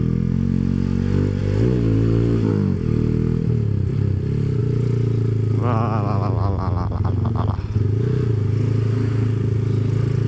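Motorcycle engine running steadily under way, heard from the rider's seat. Its note drops and climbs again about two seconds in, a shift in revs.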